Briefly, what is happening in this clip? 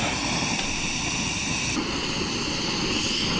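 Metal clicks and rattles as a burner is screwed onto a backpacking canister stove.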